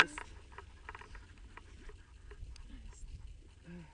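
A single sharp click just after the start, then a low wind rumble on the microphone with faint scattered clicks and rustles of harness and gear being handled.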